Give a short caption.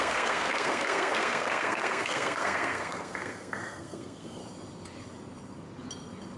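Audience applauding.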